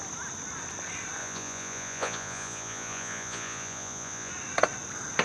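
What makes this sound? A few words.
static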